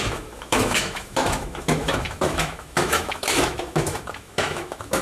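Footsteps going down wooden stairs: a steady series of heavy steps, about two a second.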